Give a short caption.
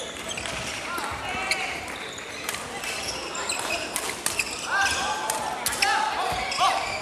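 Badminton play in a large sports hall: sharp, irregular clicks of rackets striking shuttlecocks across several courts, under steady background chatter of voices.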